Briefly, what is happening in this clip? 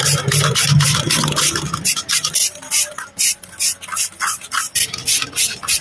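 Samurai aerosol primer can being shaken.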